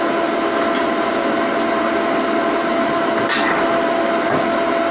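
A steady electrical hum made of several faint fixed tones, with two light clicks about three and four seconds in.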